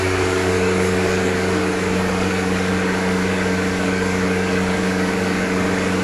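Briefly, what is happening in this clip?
1990s Crompton Greaves Trans Air 12-inch (300 mm) four-blade exhaust fan running.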